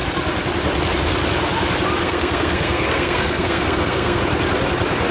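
An engine running steadily with an even hum.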